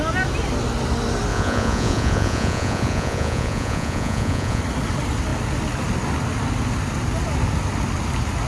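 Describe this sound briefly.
Steady city traffic noise: a low rumble of cars in slow, heavy traffic.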